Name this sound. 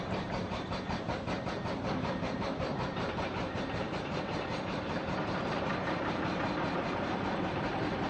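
hydraulic breaker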